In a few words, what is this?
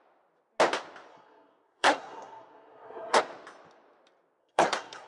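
gunshot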